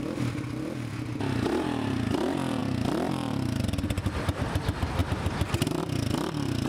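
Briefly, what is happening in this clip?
Motorcycle engines running in several short clips cut one after another.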